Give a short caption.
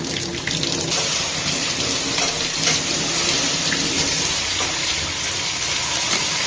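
Kitchen tap running steadily, its water splashing off raw fish steaks held under it and into a stainless-steel sink as they are rinsed.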